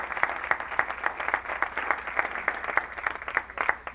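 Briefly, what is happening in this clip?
Audience applauding steadily.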